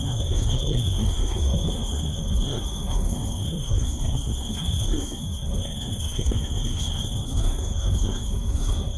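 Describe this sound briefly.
Insects chirring steadily in one high continuous tone, over a low rumble and a few faint light taps.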